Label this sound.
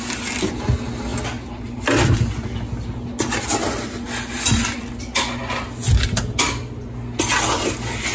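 measuring cup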